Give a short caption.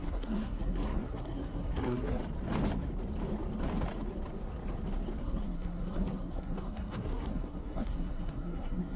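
Off-road vehicle driving over a rough, stony dry riverbed, heard from a bonnet-mounted camera: a steady, loud rumble of engine and tyres on gravel, with frequent knocks and rattles over the bumps.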